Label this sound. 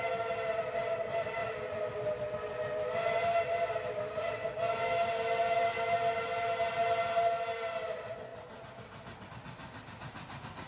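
steam locomotive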